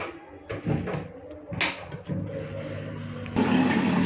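A sharp click about one and a half seconds in, then a kitchen tap turned on and running steadily from a little past halfway, filling a plastic water bottle.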